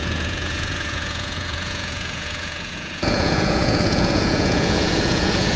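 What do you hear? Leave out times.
Small engine of a motorized snow tug (motor dog) running under way, a steady drone.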